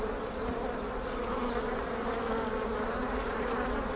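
Honeybees humming steadily over an opened hive: the continuous, even buzz of a colony during a frame inspection.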